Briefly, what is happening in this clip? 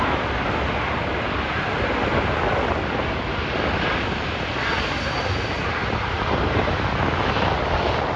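Wind buffeting the microphone over the steady rush of a taxiing British Airways Boeing 787-8's Rolls-Royce Trent 1000 jet engines.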